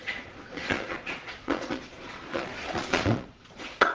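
Rummaging in a cardboard box of packaging: irregular rustles, scrapes and knocks, with one sharp click about four seconds in.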